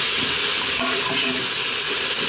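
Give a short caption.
Diced onions and green bell pepper sizzling in butter in an electric pressure cooker's inner pot, being stirred with a plastic spoon. A few light clicks and knocks come from the spoon against the pot.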